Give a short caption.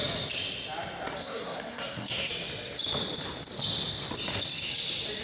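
Basketball game in a gym: a ball bouncing on the hardwood floor, with indistinct voices from players and spectators, all echoing in the large hall.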